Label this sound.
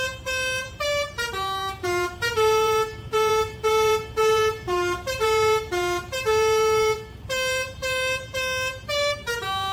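bus horn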